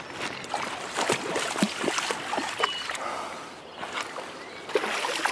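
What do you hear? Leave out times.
Shallow river water splashing and trickling close by, in irregular small splashes and sloshes.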